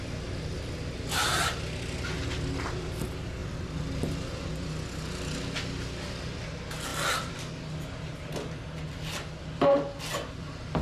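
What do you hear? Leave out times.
Hand work with tiles and tools on a bare concrete floor.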